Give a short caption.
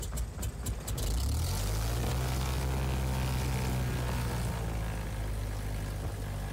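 Cessna 172's piston engine being started.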